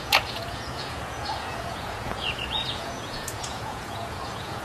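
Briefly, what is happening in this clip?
Outdoor background with a steady low hum and scattered short bird chirps. Now and then there is splashing and the clatter of plastic toys handled in a tub of water.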